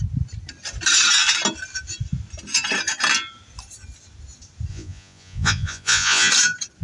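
Thin sheet-steel repair panels being handled on a wooden bench, clinking and scraping against each other in three short spells with a slight metallic ring.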